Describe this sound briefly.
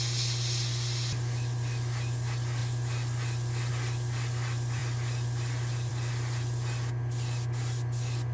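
Airbrush spraying paint with a steady hiss, over a steady low hum.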